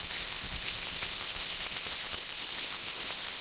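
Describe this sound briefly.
Steady rush of running water, an even high hiss that does not change.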